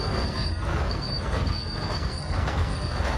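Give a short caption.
Freight cars rolling past on the rails: a steady loud rumble of steel wheels on track.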